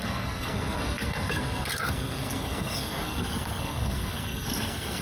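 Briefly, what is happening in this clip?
Steel trowel scraping and scooping wet mortar and tapping clay bricks into their mortar bed: an irregular run of scrapes, clicks and knocks.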